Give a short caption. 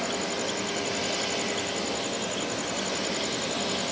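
Steady outdoor background noise: an even hiss with a faint steady hum and a high, rapid insect trill running through it.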